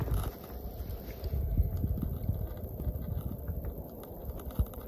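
Wind buffeting the phone's microphone, an irregular low rumble, with a few handling knocks as the phone is panned.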